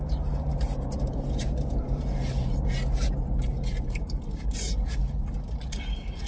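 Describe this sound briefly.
Close-up eating sounds: noodles chewed and slurped while plastic forks scrape and tap in styrofoam takeout boxes, heard as many short clicks and scrapes. Under them runs a steady low rumble inside the car cabin.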